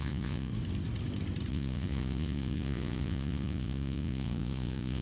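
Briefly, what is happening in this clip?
Motorcycle engines running at low speed, heard from a bike riding in a slow group. The engine pitch rises and eases off a few times with the throttle.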